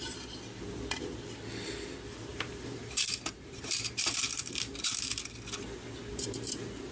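Small metal washers and screws clinking and rattling in a plastic compartment box as a hand rummages through them for a washer. The clinks come in a quick cluster through the middle, then a few single clicks near the end, over a low steady hum.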